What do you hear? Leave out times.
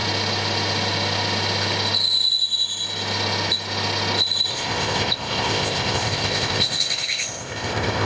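Metal lathe running, spinning a steel motorcycle flywheel rotor that is being bored out to take a press-fit magnet ring.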